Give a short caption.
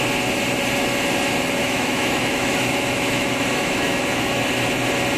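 Concrete mixer truck's diesel engine running at raised revs to turn the drum while concrete is discharged down the chute.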